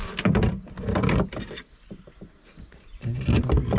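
Knocks and clatter of fishing gear against a small boat's hull as a hooked fishing line is hauled in and coiled. A cluster of knocks comes in the first second and a half, then a quieter gap, then more knocks near the end.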